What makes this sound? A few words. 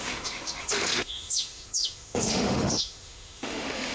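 forest ambience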